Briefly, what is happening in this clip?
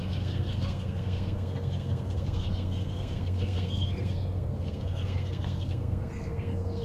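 Small birds chirping and calling over and over in a faint dawn chorus, over a low steady hum.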